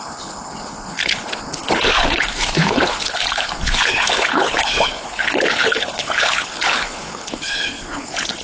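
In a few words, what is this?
fish splashing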